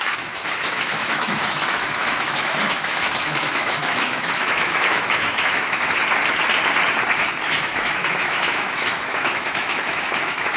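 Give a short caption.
Audience applauding.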